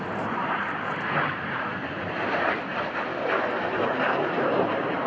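BAE Hawk T1 jet's Adour turbofan engine in flight: a steady, loud rushing jet noise that swells a little midway.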